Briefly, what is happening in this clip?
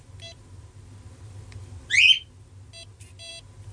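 Welock smart lock cylinder's fingerprint reader beeping.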